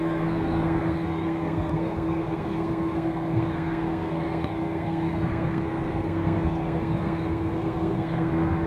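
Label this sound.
machine hum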